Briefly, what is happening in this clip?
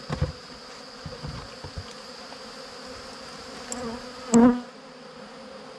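Honey bees buzzing around their hives, agitated after the hives have been closed up for moving. A steady high-pitched hum runs throughout, and there are scattered sharp knocks and taps from the wooden hive boxes being handled.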